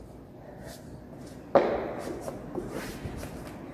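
A single thump a little before halfway through as hands and knees land on a gym exercise mat, followed by a few light taps and shuffling on the mat.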